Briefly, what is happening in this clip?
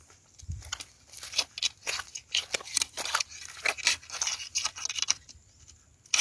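Metal crab-hunting rods scraping and crunching against dry, crumbly mud as a crab burrow is probed and dug at.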